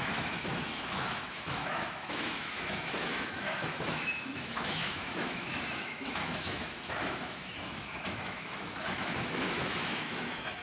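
Irregular knocks and thuds from MMA sparring and grappling on gym mats, over a steady rumbling din.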